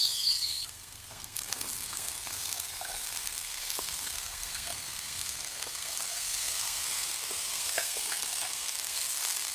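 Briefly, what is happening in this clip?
Shallots and grated coconut frying in oil in a pan, stirred with a wooden spatula.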